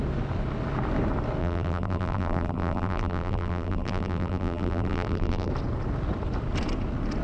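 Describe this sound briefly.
A motor vehicle driving steadily along a gravel road, its engine running at an even pitch under wind noise on the microphone. A few short clicks from loose stones are mixed in.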